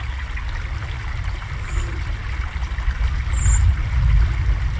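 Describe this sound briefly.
Small woodland brook babbling steadily over shallows: a continuous trickle and gurgle of running water.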